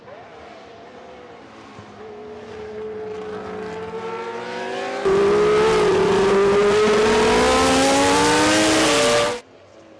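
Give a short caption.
Historic Formula 1 racing engines at high revs, several cars together.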